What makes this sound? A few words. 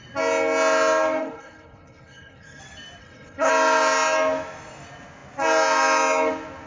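train horn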